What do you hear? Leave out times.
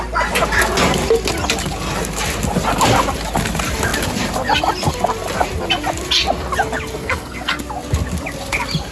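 Chickens and roosters clucking and flapping their wings as they are let out of the coop.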